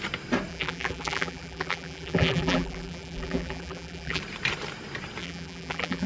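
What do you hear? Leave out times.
Metal tongs clicking and scraping against a wire-mesh air fryer basket as pieces of chicken breast are laid in, with crinkling of the plastic food pouch.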